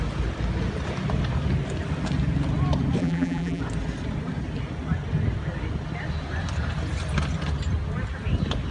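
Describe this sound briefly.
Jeep Renegade Trailhawk's engine running at low speed as it crawls over loose rock rubble, a steady low rumble, with wind on the microphone and voices in the background.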